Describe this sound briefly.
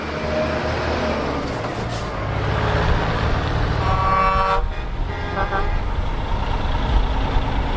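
Show trucks driving past one after another with diesel engines rumbling, sounding their air horns.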